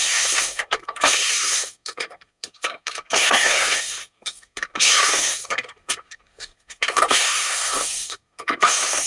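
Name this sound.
electric screwdriver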